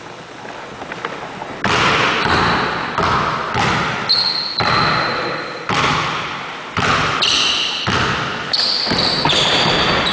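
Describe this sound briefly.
Basketball being dribbled on a hardwood gym floor, each bounce echoing through the hall.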